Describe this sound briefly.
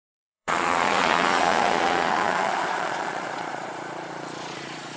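Road vehicle noise, a broad rushing sound with a faint steady engine hum beneath.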